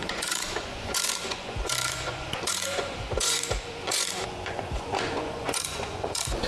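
Socket ratchet wrench clicking in short runs, one run every half second or so with uneven gaps, as Torx bolts are run in and tightened.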